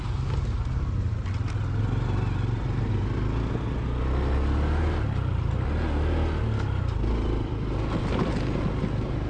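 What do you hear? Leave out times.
Honda Trail 125's single-cylinder four-stroke engine running steadily with a low, even note while the bike is ridden along a trail, with scattered sharp clicks and knocks over it.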